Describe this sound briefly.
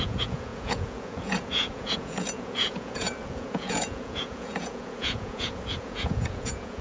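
Honeybee colony humming steadily in an open hive.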